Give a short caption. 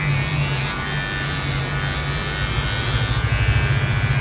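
Electric pet grooming clippers running with a steady buzz as they cut a Shih Tzu's coat.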